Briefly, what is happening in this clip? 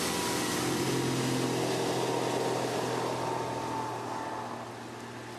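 Outboard motor of a small fibreglass motorboat running at speed.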